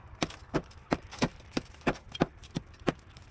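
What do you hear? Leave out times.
Hammer striking a plastered wall again and again, chipping out the edge of a window opening.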